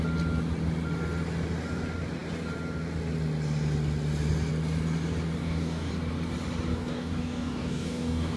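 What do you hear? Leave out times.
Heavy diesel engine of a skid steer loader running close by.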